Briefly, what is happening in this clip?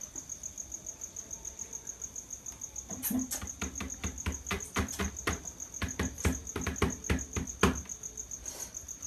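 A cricket chirping steadily in a high, pulsing trill, with a run of quick, faint ticks.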